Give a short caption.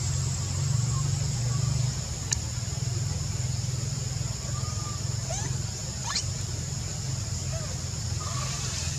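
Insects droning steadily at a high pitch over a low rumble, with a few faint short chirps and clicks.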